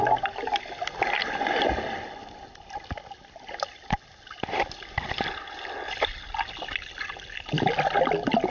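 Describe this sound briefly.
Sea water gurgling and sloshing over a waterproof camera as it goes under the surface and breaks out again, with splashes and bubbling.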